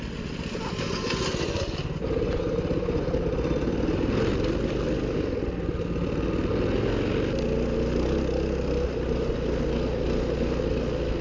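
Mini bike engine running under throttle as the bike rides a dirt trail. It picks up about one and a half seconds in and then holds a steady pitch.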